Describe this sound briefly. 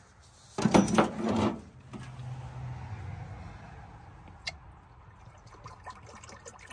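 Automatic transmission fluid poured from a plastic jug into the open cylinder bores of a seized engine, trickling and splashing as the cylinders fill.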